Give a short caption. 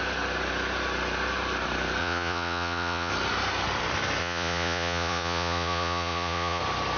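Firman 4550/3650-watt portable generator's single-cylinder engine being pull-started with the recoil starter.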